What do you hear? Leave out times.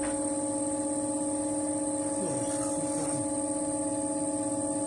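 Steady electrical or machine hum made of several constant tones that hold unchanged throughout.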